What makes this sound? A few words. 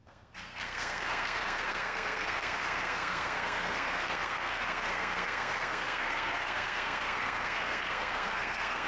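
audience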